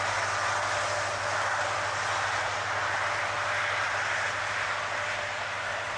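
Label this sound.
freight train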